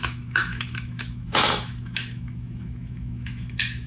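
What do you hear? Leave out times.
Metallic clicks from working the slide of a Springfield Armory Hellcat 9mm pistol by hand.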